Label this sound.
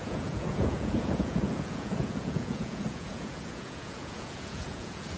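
thunderstorm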